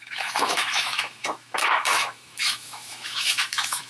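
Pages of a hardback picture book being turned and the book handled: paper rustling in several short bursts, loudest about two seconds in.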